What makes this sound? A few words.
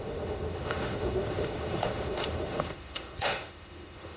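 RCD socket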